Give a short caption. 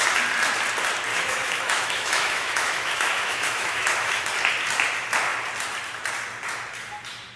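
Audience applauding.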